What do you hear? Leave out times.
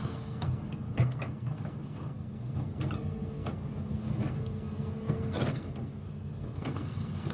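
Hitachi Zaxis 210F amphibious excavator's diesel engine running steadily under working load as it digs mud. Occasional sharp clanks and knocks come from the machine at uneven intervals.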